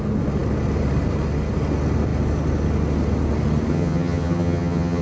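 Car engine and road noise heard from inside the cabin of a moving car: a steady low hum.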